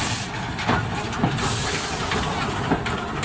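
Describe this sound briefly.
Small steam tank locomotive and wooden carriages rolling slowly past.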